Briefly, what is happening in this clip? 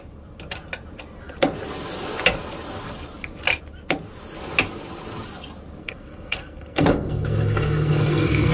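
Old Maytag top-load washer: a series of sharp clicks as its timer dial is turned.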